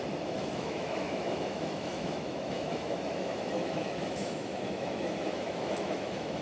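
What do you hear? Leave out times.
Container freight train running past on the main line: the wheels of the container wagons rumble and clatter over the rails, with a few sharp clacks.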